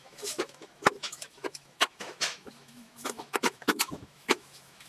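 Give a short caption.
Plastic pull-cap on a square metal cooking-oil tin being worked open: irregular sharp clicks, snaps and taps of plastic against thin sheet metal.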